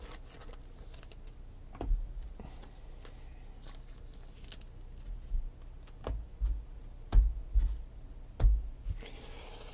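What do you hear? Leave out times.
Trading card being handled and slipped into a plastic sleeve: scattered light taps and clicks.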